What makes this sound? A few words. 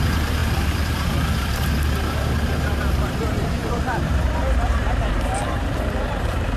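vehicle engine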